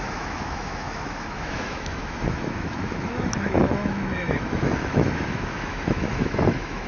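Steady road noise of a moving vehicle, with faint indistinct voices in the second half.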